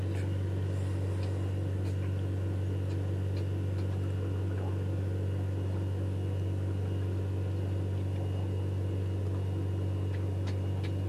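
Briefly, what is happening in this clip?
Steady low mechanical hum of a running motor, even and unchanging throughout.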